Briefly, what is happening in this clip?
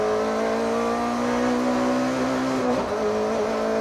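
Rally car engine heard from inside the cabin.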